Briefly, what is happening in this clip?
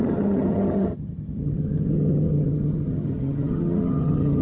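2004 Honda CBR600RR's inline-four engine breathing through a catless LeoVince slip-on muffler, heard from the rider's seat on the move. It holds steady revs.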